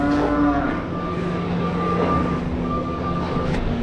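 A Holstein heifer moos once, a call of about a second right at the start. Under it and after it run a steady low hum and a thin high tone that comes and goes.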